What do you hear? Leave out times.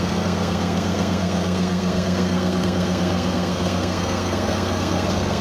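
Plate compactor's small petrol engine running steadily at working speed, its vibrating plate driven over sand-covered interlocking concrete pavers to bed them in. A continuous, even low drone with no pauses.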